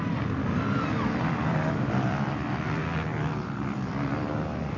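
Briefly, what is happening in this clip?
Several youth racing quads (ATVs) revving hard together, their engine pitches overlapping and rising and falling as they accelerate.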